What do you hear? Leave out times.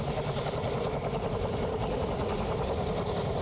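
Military helicopter running on the ground: a steady engine and rotor drone with a constant pitched hum.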